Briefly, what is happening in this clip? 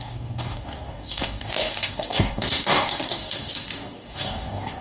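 Cardboard box being handled and its inner tray slid out of the paperboard sleeve.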